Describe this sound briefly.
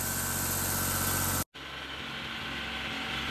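Farm tractor engine running steadily, heard in three short clips cut together.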